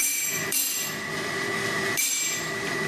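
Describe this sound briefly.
Hand hammer striking a hot-cut chisel through a red-hot steel bar on a cutting plate atop the anvil, splitting the bar's end to form the horns.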